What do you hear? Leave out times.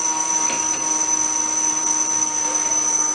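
Pillar drill boring a hole in a steel flange, the cutting giving a steady high metallic whine with small regular ticks.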